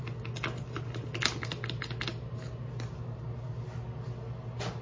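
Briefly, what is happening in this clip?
Crinkling of a bleach powder packet as it is shaken out over a bowl.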